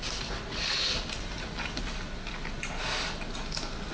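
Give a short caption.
Close-up eating sounds.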